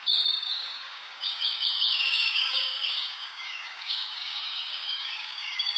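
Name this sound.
shrew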